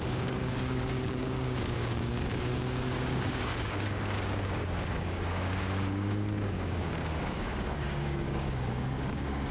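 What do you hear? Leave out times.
Arctic Cat 1100 Turbo snowmobile's turbocharged three-cylinder four-stroke engine running under way.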